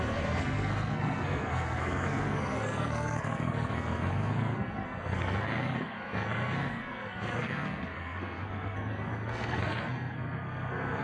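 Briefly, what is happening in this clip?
Supercharged Rolls-Royce Merlin V12 aircraft engine catching and running loud.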